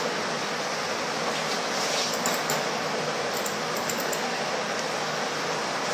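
Steady, even hiss like a fan or air conditioning in a small room, with a few faint light clicks about two seconds in and again around four seconds.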